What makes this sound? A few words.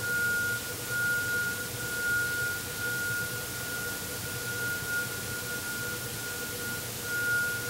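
tone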